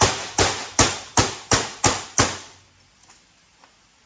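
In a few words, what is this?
hammer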